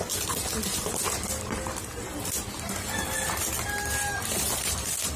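Scissors snipping and plastic packaging rustling as a parcel is cut open, heard as scattered sharp clicks.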